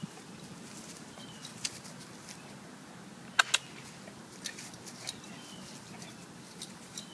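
A bird in the background repeating a short falling call every second or two, with a few sharp clicks, the loudest a pair about three and a half seconds in.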